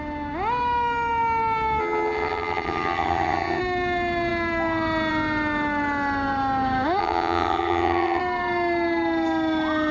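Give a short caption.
Steady street traffic noise with a low engine hum.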